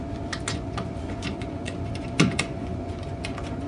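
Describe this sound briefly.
Light metallic clicks and scrapes as the damper shaft and piston of a Fox Float EVOL ATV shock are pulled up out of the shock body.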